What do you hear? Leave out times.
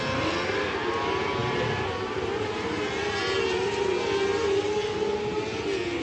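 Several dirt-track race car engines running hard together around the oval. Their overlapping pitches rise and fall as the cars speed up and slow down through the laps.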